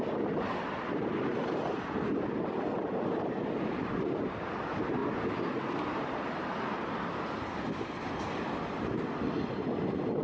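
Double-stack container train's freight cars rolling past below, a steady wheel-on-rail rumble.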